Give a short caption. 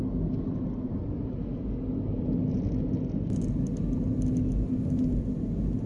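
Car driving on a paved road, heard from inside the cabin.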